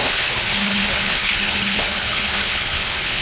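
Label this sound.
frying food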